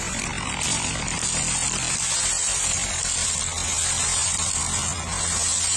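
Footsteps crunching and rustling through a thick layer of dry fallen leaves on grass, a steady crackly rustle, with a low steady hum underneath.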